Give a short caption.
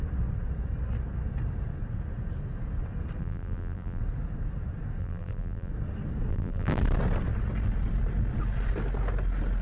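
Steady road and running noise inside a moving vehicle.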